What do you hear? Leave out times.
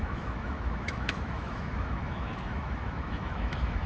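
Steady low outdoor rumble, like wind or distant traffic on a phone microphone, with a few sharp clicks scattered through it.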